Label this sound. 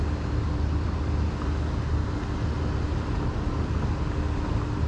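motor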